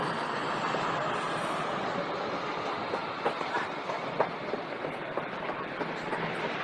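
A train running on the tracks beside the street, a steady rumble that slowly fades away. From about halfway through, footsteps on concrete steps click about twice a second.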